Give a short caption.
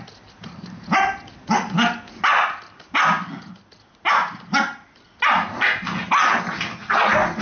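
Shih Tzu puppies barking and growling at each other while play-fighting.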